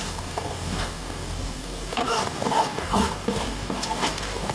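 Chopped mint and coriander leaves being dropped and pressed by hand into a steel mixer-grinder jar: irregular rustling and light scraping against the metal.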